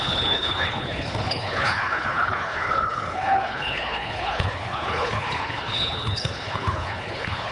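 A basketball bouncing on a hardwood gym floor amid sneakers squeaking and voices calling out, all echoing in a large hall.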